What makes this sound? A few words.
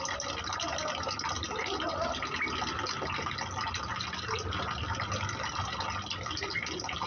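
bulbul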